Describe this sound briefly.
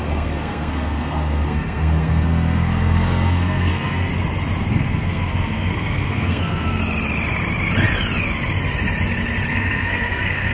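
Road traffic.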